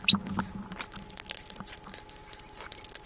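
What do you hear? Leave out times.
Snow crab shells being cracked and picked apart by hand, with scattered sharp cracks and wet, squeaky mouth sounds of eating the crab meat.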